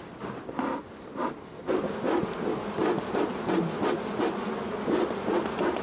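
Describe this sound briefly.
Honey bees buzzing around open beehives, with single bees zipping close past the microphone again and again.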